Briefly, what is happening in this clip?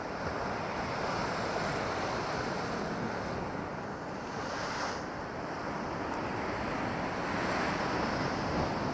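Storm waves breaking against a concrete seawall and washing over the embankment.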